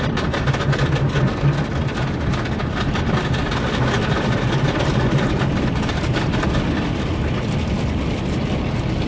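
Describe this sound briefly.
Automatic tunnel car wash heard from inside a minivan's cabin: water and foam spraying and wash equipment working over the van, a steady, loud wash with no pauses.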